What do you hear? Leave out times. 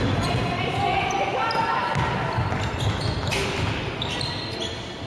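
Basketball game sounds on a wooden sports-hall court: a ball bouncing as it is dribbled, with sharp knocks scattered throughout, under the shouted calls of several players and spectators.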